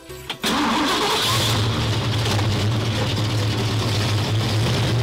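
1966 Ford Mustang's engine starting with a sudden loud burst less than a second in, then running steadily with a deep drone as the car pulls away.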